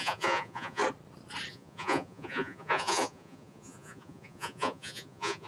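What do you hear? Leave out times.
Craft shears snipping through a two-layer Worbla thermoplastic sheet: a run of short, faint cuts at an uneven pace.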